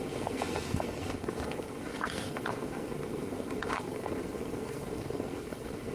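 Siamese cats purring faintly and steadily as the kittens nurse, with a few soft clicks about two and three and a half seconds in.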